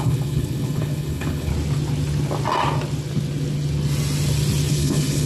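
Amul butter melting and sizzling on a hot flat tawa, with a wooden spatula scraping it along the pan. The sizzle grows louder about four seconds in as the butter begins to foam. A single sharp knock comes about halfway through.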